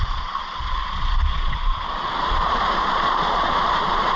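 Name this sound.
stream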